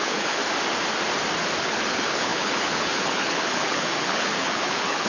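Heavy downpour: a steady, dense hiss of rain pouring down, unbroken and even throughout.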